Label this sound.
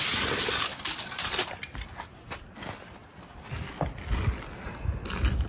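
handling noise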